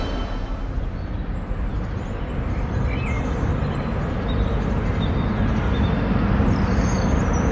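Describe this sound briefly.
Outdoor ambience: many small birds chirping and calling over a steady low background rumble.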